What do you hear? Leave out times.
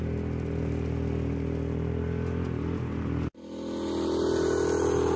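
18 hp Duromax 440 cc engine on a repowered Farmall H running steadily under load while the tractor pulls a bush hog rotary cutter through grass.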